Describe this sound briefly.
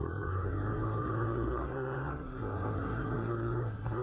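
Honda CRF110 pit bike's small single-cylinder four-stroke engine at race pace, revving up and dropping back again and again as the throttle is opened and closed and the gears change. Some clatter and scraping underneath.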